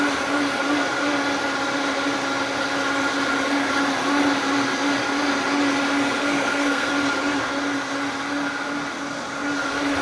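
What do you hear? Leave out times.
Vitamix blender motor running steadily on high speed (10), liquefying a full jar of grapefruit, strawberry and apple into juice.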